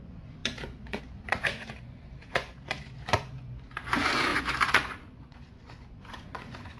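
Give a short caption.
A thin clear plastic blister tray and cardboard packaging being handled: a string of sharp plastic clicks and taps.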